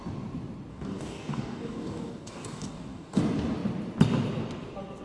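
Badminton rally on a wooden indoor court: a series of sharp racket hits on the shuttlecock and players' footwork, irregularly spaced. The loudest hit comes about four seconds in.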